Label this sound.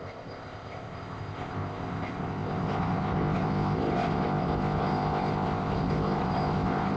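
steam locomotive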